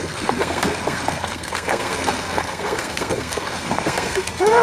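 Water splashing and sloshing as a person in waders wades quickly through shallow river water at the bank, over the steady wash of the river. Near the end there is one short, loud cry that rises then falls in pitch.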